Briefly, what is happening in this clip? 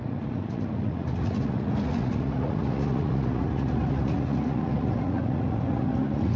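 Mercedes-Benz Citaro C2 city bus with its Mercedes OM936 diesel engine running on the move.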